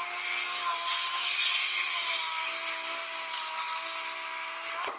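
Handheld power tool running with a steady whine and a hiss, its pitch sagging slightly about two seconds in, then cut off suddenly near the end.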